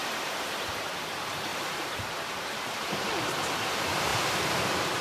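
Steady rush of shallow surf washing over the sand at the shoreline, swelling slightly about three seconds in.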